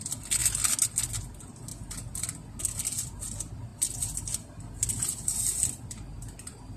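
Plastic ice-pop wrapper crinkling in irregular bursts as it is pulled open and peeled off a Garigari-kun ice pop.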